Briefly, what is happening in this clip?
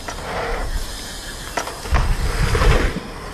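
Mountain bike riding dirt jumps and berms: knobby tyres hissing and skidding over loose dirt in repeated surges, with the rear freehub's ratchet buzzing at times while coasting. A few sharp thuds are heard along the way.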